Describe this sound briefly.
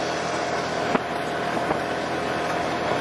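Side-by-side UTV engine running as the machine drives over rough ground.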